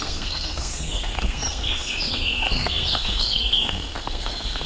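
Small birds singing, a busy run of short high chirps throughout, over footsteps and crackling undergrowth as someone walks through overgrown vegetation, with a steady low rumble underneath.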